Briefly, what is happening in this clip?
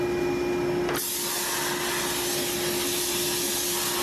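Abrasive blast cabinet.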